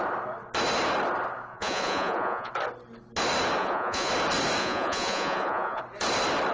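A string of about nine pistol shots from a Glock handgun, fired roughly one a second at an uneven pace. Each crack is followed by a long echo off the indoor range's concrete.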